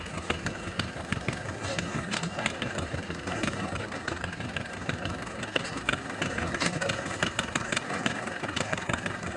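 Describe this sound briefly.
Antique John Deere two-cylinder tractor engine running steadily under belt load, driving a stationary hay press by a long flat belt.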